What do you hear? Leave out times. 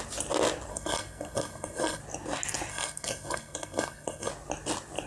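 Dry edible clay being crunched, bitten and chewed close to the microphone, with crumbling of the chunks by hand on the plate: irregular sharp crunches throughout.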